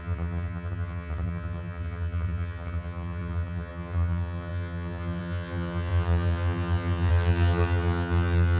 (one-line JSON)
{"title": "velbert, langenberg, dr.hans karl glinz str, autotunnel - velbert, langenberg, dr.hans karl glinz str, autotunnel 02", "description": "stereo okm aufnahme in autotunnel, morgens\nsoundmap nrw: social ambiences/ listen to the people - in & outdoor nearfield recordings", "latitude": "51.35", "longitude": "7.12", "altitude": "130", "timezone": "GMT+1"}